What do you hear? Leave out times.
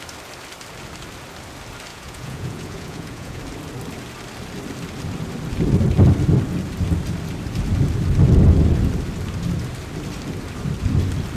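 Steady rain with rolling thunder.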